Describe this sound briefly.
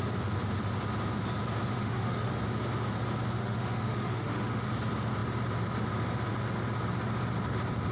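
Floating crane's engine and machinery running steadily: a constant loud low drone with a couple of thin, steady whining tones above it.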